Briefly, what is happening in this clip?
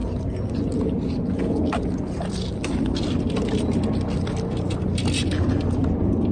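A steady low engine hum, with scattered light clicks and rustles over it.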